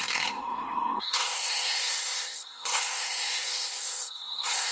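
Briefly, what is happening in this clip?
A wood lathe spins a spindle blank while a hand-held gouge cuts along it, giving a steady hiss of cutting wood over the lathe's hum.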